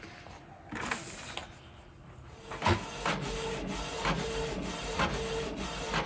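Canon PIXMA TS3160 inkjet printer starting a test print: its paper feed and print-head mechanism start up about three seconds in, whirring with a steady run of regular clicks, about three a second.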